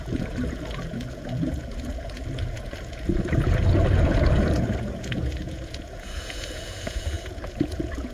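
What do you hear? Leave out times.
Scuba diver breathing through a regulator underwater: a short high hiss of each inhalation.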